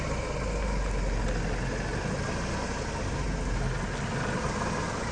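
Ford Focus Mk1 estate's 1.6-litre four-cylinder petrol engine idling steadily, heard from outside the car.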